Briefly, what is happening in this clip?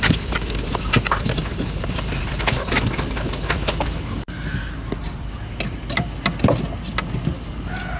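Irregular clicks and light knocks of hard plastic parts being handled as an H4 LED headlight bulb and its wiring connector are fitted into the back of the headlight housing, with a few sharper clicks among them.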